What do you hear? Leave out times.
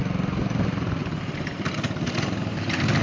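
Small single-cylinder minibike engines running loud.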